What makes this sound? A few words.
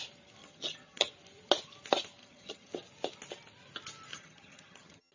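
wok and spatula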